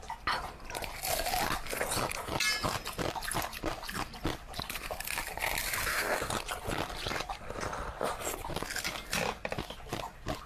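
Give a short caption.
Close-up eating sounds: a person biting into and chewing translucent sweets, with many sharp, crunchy clicks and wet chewing throughout.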